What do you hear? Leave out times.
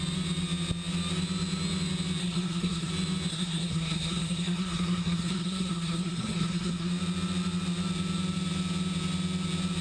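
Multirotor drone's electric motors and propellers humming steadily while it hovers in GPS hold against strong wind. The pitch wavers slightly as the motors work to hold position.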